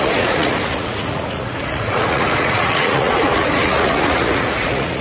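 Gentle surf washing onto a sandy beach, one wash swelling about two seconds in and then easing, with some wind rumble on the microphone.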